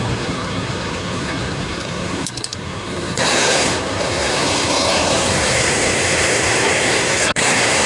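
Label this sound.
gas torch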